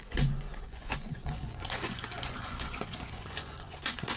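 Plastic shrink wrap being torn and crinkled off a sealed box of trading cards, with the cardboard box handled and tapped. Irregular crackles, the sharpest about half a second in and twice near the end.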